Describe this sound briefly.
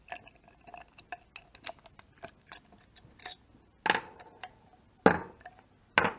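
Light metallic clicks and clinks of a ratchet wrench and small metal bike parts being handled over a workbench.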